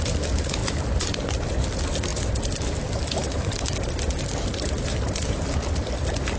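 Running water: a steady low rush with many irregular small drips and splashes.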